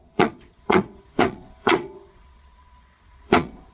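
Sharp metallic knocks with a short ring from a BMW E46 M3's rear subframe and its cracked body mount as the subframe is jerked side to side. There are four knocks about half a second apart, then one more after a pause of over a second.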